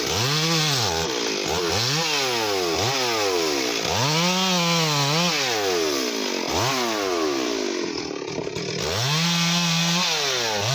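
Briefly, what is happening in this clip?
Stihl MS 382 two-stroke chainsaw revving up and dropping back again and again, in short cuts through the branches of a felled tree.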